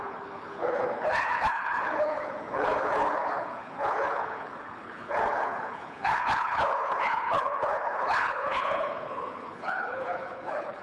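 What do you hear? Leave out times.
Dogs barking and yipping at once, loud and without a break.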